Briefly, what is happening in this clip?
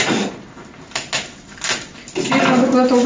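Packing tape pulled off the roll in about four long, rasping rips as a plastic bag of Lego is wrapped, with the bag's plastic crinkling. Voices and laughter come between the rips.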